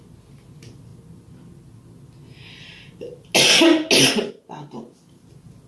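A person coughing twice in quick succession, about halfway through, followed by a couple of quieter throat sounds.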